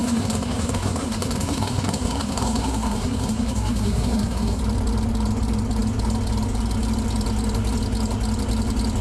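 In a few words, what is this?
car engine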